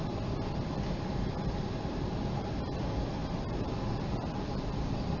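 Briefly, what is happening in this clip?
Steady rushing background noise with a low rumble, unchanging throughout.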